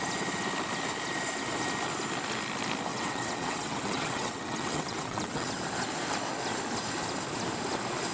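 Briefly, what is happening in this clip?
Mi-8 helicopter's twin turboshaft engines and main rotor running at speed, with a steady high turbine whine over the dense rotor and engine noise.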